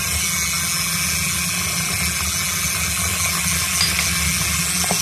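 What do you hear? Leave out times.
A brief clatter.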